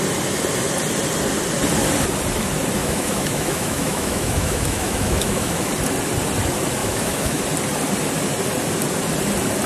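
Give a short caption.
Steady rush of running water from a stream, with a few faint ticks.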